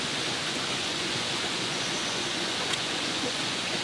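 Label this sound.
running water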